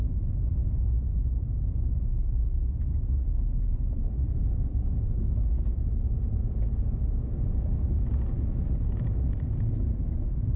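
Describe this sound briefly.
Car driving at highway speed, heard from inside the cabin: a loud, steady low rumble of road, engine and wind noise.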